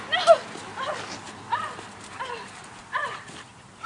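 A dog barking in short, repeated barks, about six of them, growing fainter; excited play barking rather than aggression.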